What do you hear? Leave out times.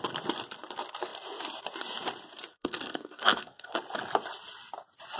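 Clear plastic packaging bags crinkling and crackling as they are handled, with the plastic spring clamps shifting inside.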